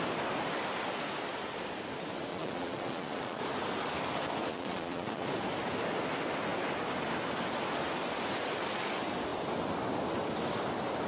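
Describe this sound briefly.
Small waves breaking and washing up on a sandy beach.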